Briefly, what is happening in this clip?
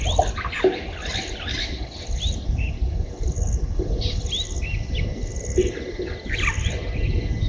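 Natural bushveld chorus of wild birds calling.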